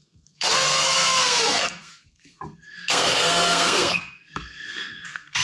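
Cordless drill-driver driving screws into wood: two runs of about a second each, the motor whine rising and then falling away in each, followed by a shorter run near the end.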